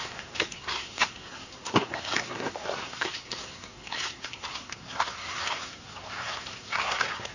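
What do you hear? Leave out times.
Hands groping and scooping through mud and shallow muddy water: irregular splashes and sloshes, with water trickling off the hands between them.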